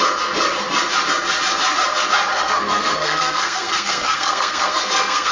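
Metal profiles being cut by hand with a saw: steady back-and-forth sawing strokes, a few a second.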